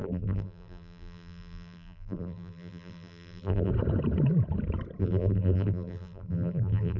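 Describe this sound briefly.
Scuba diver's exhaled breath bubbling out of the regulator underwater, heard through the camera's underwater housing.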